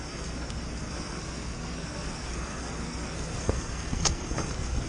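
Wind rumbling on the microphone over the rush of fast, churning river current around a kayak, with a couple of light knocks about four seconds in.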